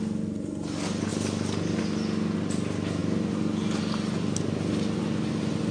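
A steady low engine hum with a fast, even pulse, like a motor running at idle, with a few faint high ticks over it.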